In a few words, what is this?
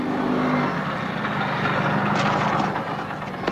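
moped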